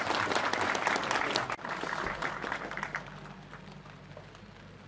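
Audience applauding at the close of a speech, the clapping dying away about three seconds in.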